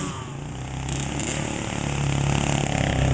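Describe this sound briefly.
Small single-cylinder engines.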